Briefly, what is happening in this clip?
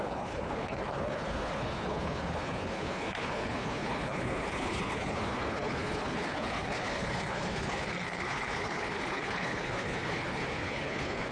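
City road traffic, cars and lorries passing, as a steady noise.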